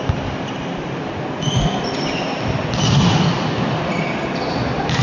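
A volleyball hitting hard twice, about two seconds apart, each strike ringing out in the echo of a large indoor sports hall. A few brief high-pitched squeaks come before the first strike.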